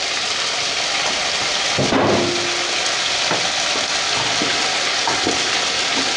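Pot of water boiling with a steady hiss as dried farfalle pasta cooks in it. A sharp knock with a brief ring comes about two seconds in, then a wooden spoon taps lightly against the pot while stirring the pasta.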